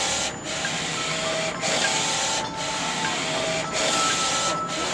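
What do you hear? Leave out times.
NC-610A direct-to-garment textile printer's print-head carriage shuttling back and forth over the T-shirt platen as it prints.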